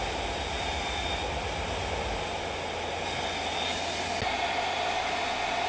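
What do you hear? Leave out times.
AVC BA133B12U 12-volt centrifugal blower fan running flat out.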